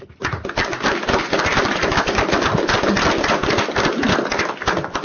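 Audience applauding: a few scattered claps that swell into full applause about half a second in.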